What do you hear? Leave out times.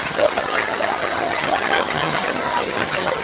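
Audience laughing and applauding at a joke: many voices laughing over continuous clapping.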